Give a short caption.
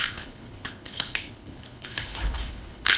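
A handheld tape runner laying double-sided adhesive tape onto craft foam, in about six short strokes.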